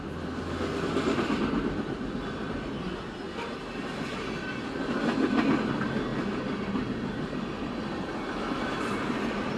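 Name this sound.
freight train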